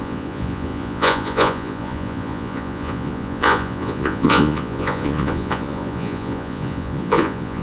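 A few scattered soft taps and clicks from a makeup brush and blush palette being handled, over a steady low room hum.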